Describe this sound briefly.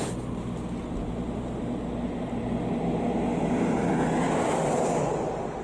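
A steady low engine hum, with a vehicle passing by.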